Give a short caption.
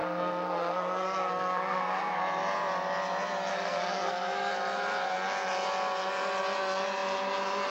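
Racing three-point hydroplanes' engines running hard as the boats pass, several engines at once at different pitches.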